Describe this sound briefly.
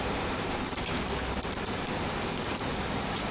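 Small, irregular clicks and ticks of a Threezero DLX Ravage action figure's joints and metal-and-plastic parts being worked by hand as its legs are folded, over a steady low electrical hum.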